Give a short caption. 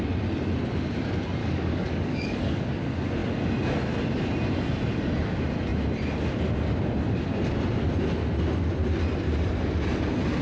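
Double-stack intermodal freight train's container well cars rolling past: steel wheels running over the rails in a steady rumble with a clickety-clack of wheels crossing rail joints.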